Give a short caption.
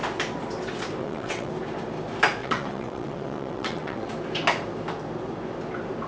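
Excess water being drained out of a rehydrated freeze-dried meal pouch through a small opening, heard as scattered drips and sharp taps, over a steady low hum.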